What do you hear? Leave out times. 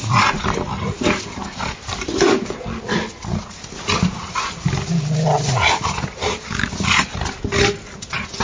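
Rottweiler playing with a car tyre: short growling and grunting noises in irregular bursts, with knocks and scuffs as the tyre and its paws hit the snowy ground.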